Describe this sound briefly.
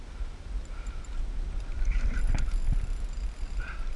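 Wind rumbling on the microphone, swelling in gusts, with several sharp knocks from the rod and reel being handled during the fight.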